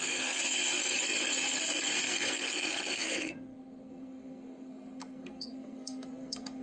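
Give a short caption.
Small bench mill-lathe humming steadily.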